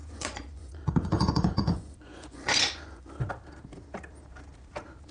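Hand tools working at a rusted cotter pin in a castle nut: light metallic clicks, a short run of small clinks, then one sharper metal scrape about two and a half seconds in, followed by a few faint ticks.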